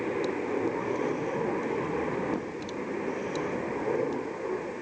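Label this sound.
jet engine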